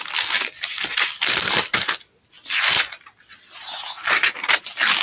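Irregular crinkling and rustling from something handled close to the microphone, coming in bunches with a short lull about two seconds in.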